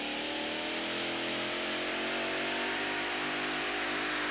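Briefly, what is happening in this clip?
Supercharged V8 of a two-wheel-drive pulling truck running flat out under load as it drags the weight sled.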